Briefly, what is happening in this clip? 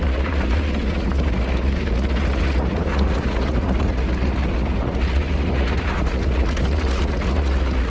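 Wind buffeting an action camera's microphone as a bike rides a rocky desert trail, a loud, steady, deep rushing roar, with small rattles and clicks from the tyres and bike on loose gravel.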